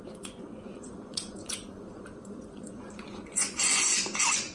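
Eating snow crab legs: light clicks of shell and crab pick, then a loud slurp and chew as the crab meat goes into the mouth about three and a half seconds in.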